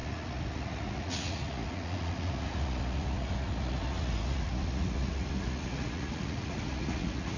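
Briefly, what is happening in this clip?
Freight train passing.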